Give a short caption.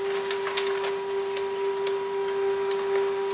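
Canon imageCLASS MF654cdw scanning a page.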